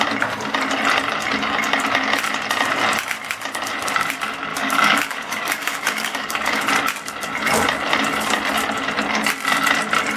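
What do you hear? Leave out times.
Many glass marbles rolling down a wavy grooved wooden slope: a continuous rolling rattle with dense clicks as they knock against the wood and each other.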